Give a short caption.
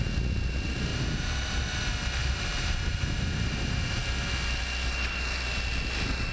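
Small RC helicopter's motor whining at a steady high pitch, with rotor downwash buffeting the onboard microphone as a low rumble.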